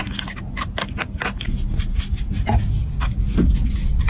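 Metal spatula scraping and prising crumbled pressed powder out of a compact's metal pan, making irregular small clicks and scrapes, several a second, as the chunks break loose and drop into a glass dish. The sharpest click comes about two-thirds of the way through.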